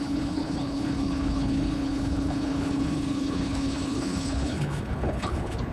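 A train's horn held on one long steady note, cutting off abruptly about four and a half seconds in, over a low rumble of train noise. Scattered sharp clicks follow after the horn stops.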